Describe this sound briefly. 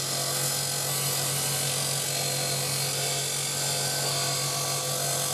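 Water-cooled stone-cutting saw running with a steady motor hum while a hand-held stone is fed into the blade, giving a steady grinding hiss.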